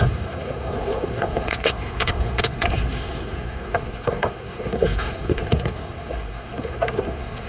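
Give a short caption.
A small power tool's electric motor whines up and winds down.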